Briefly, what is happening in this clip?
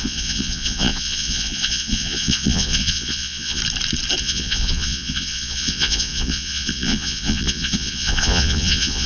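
Underwater sound heard through a diving camera: steady crackling and clicking over a dull wash of moving water.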